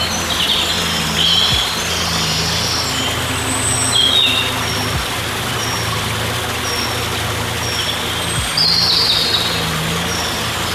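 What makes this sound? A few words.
songbird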